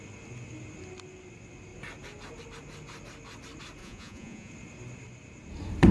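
Pencil scratching quickly on paper in a regular run of short strokes for about two seconds, over a faint steady hiss with a high whine. Near the end, a sudden burst of loud knocks.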